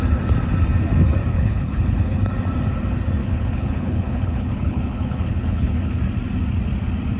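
Amtrak Silver Star passenger train rolling away, heard as a steady low rumble of its wheels on the track.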